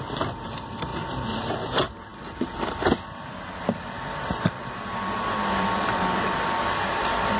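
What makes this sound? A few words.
plastic clips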